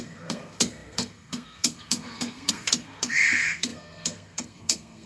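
Sharp taps repeating at about three a second, and one loud, harsh call lasting about half a second a little past the middle.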